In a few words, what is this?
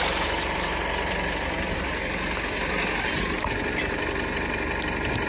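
pickup engine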